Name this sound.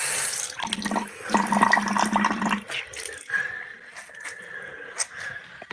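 water tap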